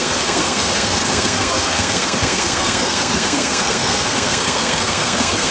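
Steady, even rushing hiss that holds the same level throughout, with no distinct events in it.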